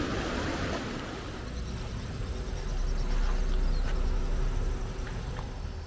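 Outdoor ambience: a low wind rumble on the microphone, strongest in the middle, under a steady high-pitched insect drone that starts about a second in.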